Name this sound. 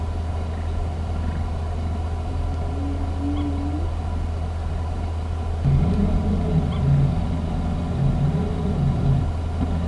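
engine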